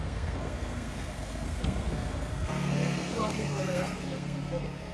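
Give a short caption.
A vehicle engine running steadily at idle, with indistinct voices in the background.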